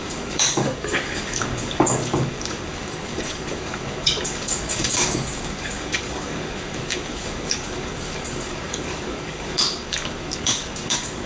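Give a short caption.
Close-up eating sounds: chewing and mouth noises from a bite of raw green vegetable, with scattered sharp clicks of a fork against a plate.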